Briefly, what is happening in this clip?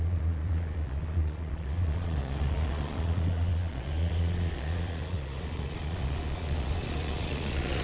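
Street traffic: a steady low engine rumble with vehicles driving past.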